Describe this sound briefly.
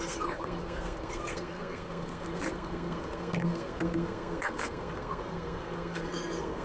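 Paper cut-outs being handled and pressed down onto a paper drawing on a wooden table.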